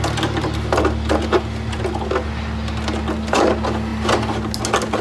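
Hand screwdriver turning small screws into a plastic RC car body: scattered light clicks and scrapes, with one louder knock about three and a half seconds in, over a steady low hum.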